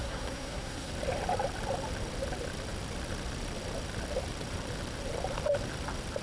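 Underwater near silence with faint clicking and crackling in two short clusters, about one and a half seconds in and about five and a half seconds in; the second cluster ends in a sharp click.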